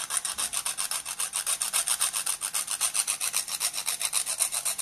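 Whole nutmeg rasped against a grater in quick, even back-and-forth strokes, several a second.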